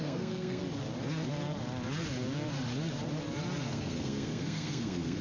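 Several motocross bikes racing at once, their engines revving up and down through the gears. The sound is loud and continuous, with overlapping engine notes rising and falling.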